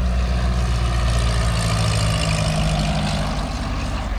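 Single-engine propeller light aircraft flying low past on its landing approach: a steady engine-and-propeller drone that drops a little in pitch as it goes by.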